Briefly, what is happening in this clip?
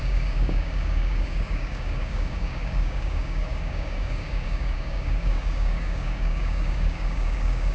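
Steady low rumble and drone of the container ship CMA CGM Mumbai's machinery as the ship moves slowly past close by, with a few faint steady tones in the low hum.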